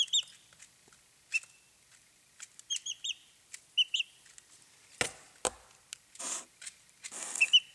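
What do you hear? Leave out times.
Young chicks peeping: many short, high chirps, sometimes in quick runs.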